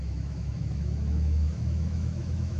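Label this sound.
rumble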